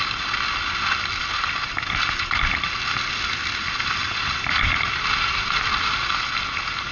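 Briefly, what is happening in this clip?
Steady hiss of sliding down packed, groomed snow on a ski run.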